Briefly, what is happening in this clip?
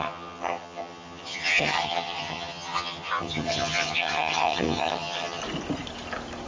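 A few light clinks as cinnamon sticks are set into ceramic mugs.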